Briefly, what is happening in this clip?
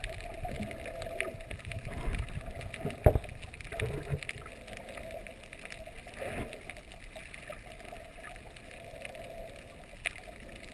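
Muffled underwater sound picked up by a camera below the surface: a steady wash of water noise with scattered clicks and knocks.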